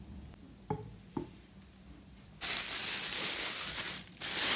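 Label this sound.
plastic bag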